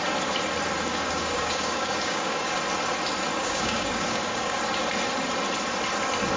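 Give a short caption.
Simulated rain falling steadily onto corrugated metal roofs and scrap metal in a walk-through rain installation: a dense, unbroken hiss of water that holds an even level throughout.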